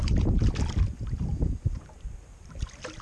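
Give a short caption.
Gusts of wind buffeting the microphone, with short splashes and knocks as a catfish is hauled up by hand on a jug line alongside an aluminum john boat.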